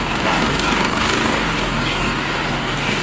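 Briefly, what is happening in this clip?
Stels ATV 300B quad bike engine running steadily at low revs.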